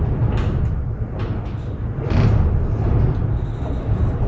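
Typhoon wind buffeting a high-rise window: a steady low rumble with gusts rising and falling.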